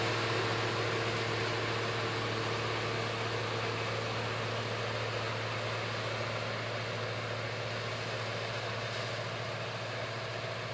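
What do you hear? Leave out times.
Claas Mega 204 combine harvester running at work in the field, its engine and threshing machinery making a steady low hum under a broad rushing noise.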